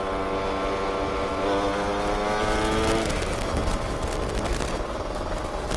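Yamaha F1ZR's 110 cc two-stroke engine running at a steady pitch while riding, its note dropping away about three seconds in and leaving wind and road noise.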